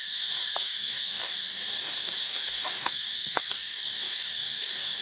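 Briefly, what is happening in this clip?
Steady, high-pitched drone of an insect chorus throughout, with scattered light clicks and rustles.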